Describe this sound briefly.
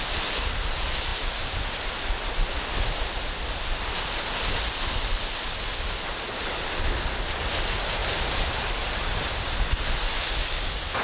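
Strong wind buffeting the microphone over rough, breaking sea waves.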